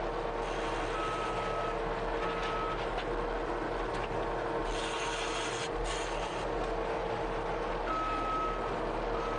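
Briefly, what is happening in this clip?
Skid steer loader running steadily while reversing.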